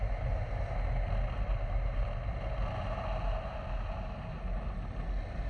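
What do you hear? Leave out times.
KTM 390 Adventure's single-cylinder engine running steadily while riding at a constant pace, with a deep low rumble and a steady rush of riding noise.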